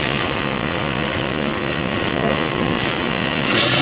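Steady mechanical drone of workshop machinery, with a short hiss near the end.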